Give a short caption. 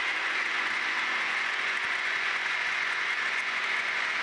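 Piper PA-28 Warrior's four-cylinder Lycoming O-320 engine and propeller at full takeoff power during the takeoff roll: a loud, steady drone heard through the cockpit headset intercom feed.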